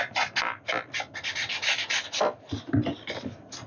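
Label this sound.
ink blending tool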